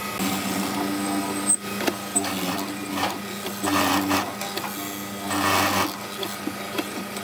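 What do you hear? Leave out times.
A benchtop hollow-chisel mortiser runs with a steady motor hum, knocking as its square chisel plunges into a pine board.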